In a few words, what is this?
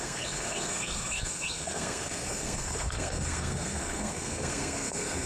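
trolling motor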